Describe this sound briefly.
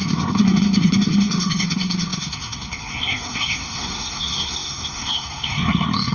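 Male lion calling with low, drawn-out roars.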